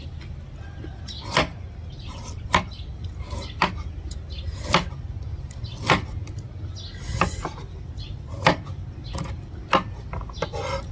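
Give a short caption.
Kitchen knife slicing a young green mango and knocking on a wooden cutting board.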